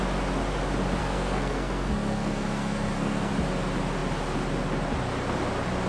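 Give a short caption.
Steady rush of white water from the Maligne River's rapids and small falls pouring through the limestone canyon.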